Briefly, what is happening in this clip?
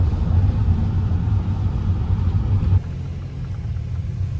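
Steady low rumble of a vehicle in motion, like road and engine noise in a car.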